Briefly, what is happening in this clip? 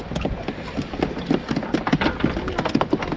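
Freshly caught herring flopping and slapping against the bottom of a plastic tub while they are pulled off a sabiki rig: an irregular patter of light taps and knocks.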